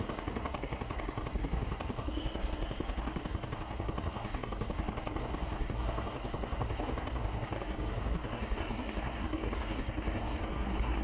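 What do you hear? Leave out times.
Helicopter flying.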